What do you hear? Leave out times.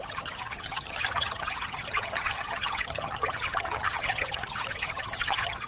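A small trickle of water falling from a rock ledge into a shallow pool, splashing and dribbling steadily without a break.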